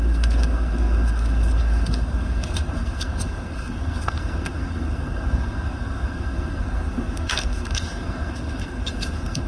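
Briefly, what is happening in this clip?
Scattered light clicks and small metallic clinks, like parts and tools being handled.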